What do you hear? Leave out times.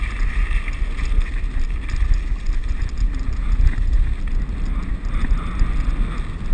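Wind noise buffeting a GoPro action camera's microphone as a mountain bike rolls steadily over snow and slush, its tyres hissing on the wet track.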